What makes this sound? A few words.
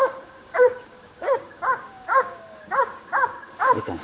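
dog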